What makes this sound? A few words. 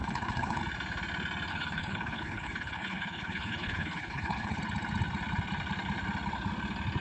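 tractor engine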